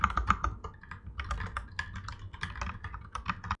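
Typing on a computer keyboard: a quick, irregular run of key clicks that stops shortly before the end.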